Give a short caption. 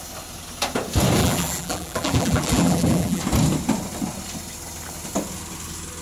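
Caterpillar hydraulic excavator's diesel running steadily while rocks crash and clatter under its bucket.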